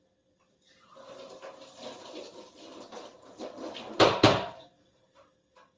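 Kitchen tap water running into a stainless-steel sink for about four seconds, ending with two loud knocks close together, then a couple of light clicks.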